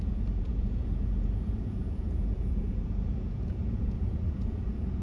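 Steady low rumble heard inside a Ford F-150 pickup's cab as it drives slowly along a sandy dirt road: engine and tyre noise.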